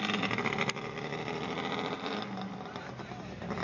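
Suzuki GT380's two-stroke three-cylinder engine running as the motorcycle rides off, loudest in the first second, with a sharp click about a second in. The sound then fades from about two and a half seconds in as the bike moves away.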